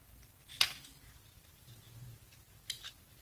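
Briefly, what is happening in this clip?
Handful of sharp plastic clicks and snaps, about five spread out.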